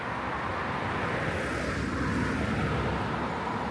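A car passing along the road: a steady rush of tyre and engine noise that swells a little in the middle and eases off.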